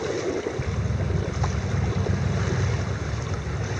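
Wind rumbling on the microphone over water lapping and splashing around a small boat under way on choppy water.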